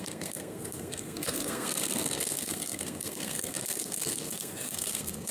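Clear plastic packet crinkling as it is handled, in short scattered rustles.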